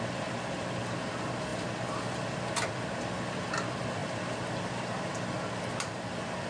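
A small spice jar of parsley being opened and shaken over the frying pan, giving a few short sharp clicks over a steady hum and hiss.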